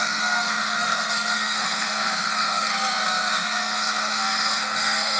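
Dremel rotary tool running at a steady high speed, its bit grinding the edge of a plywood saw-handle piece to smooth and shape it: a steady whine over a hiss of abrasion.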